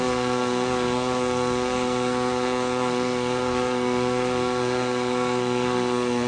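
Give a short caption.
Steady electrical mains buzz: a low hum with many evenly spaced overtones that never changes.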